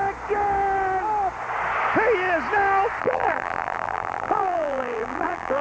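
A man's excited wordless shouts on a broadcast: a long held yell, then short swooping cries and a long falling one, over steady arena crowd noise.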